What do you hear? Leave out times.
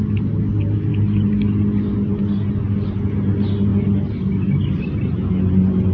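A motor vehicle's engine running steadily at a constant low pitch.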